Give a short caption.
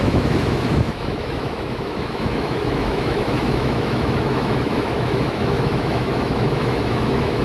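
A ship's wake churning and rushing behind the stern, over a steady low engine hum, with wind on the microphone.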